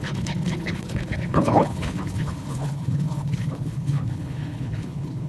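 Dogs playing rough on grass: soft scuffling clicks and one short dog vocalisation about one and a half seconds in, the loudest sound.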